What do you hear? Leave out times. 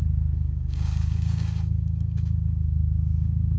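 Turbocharged 2.0 L 4G63 four-cylinder of a 1996 Mitsubishi Lancer Evolution IV idling steadily through an aftermarket exhaust, with a few light clicks.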